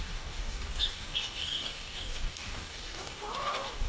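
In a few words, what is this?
birds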